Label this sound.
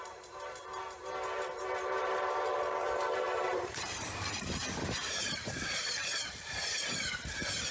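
train horn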